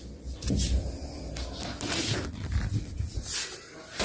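Scattered knocks and shuffling, then a phone being picked up and handled, with a loud short clatter near the end.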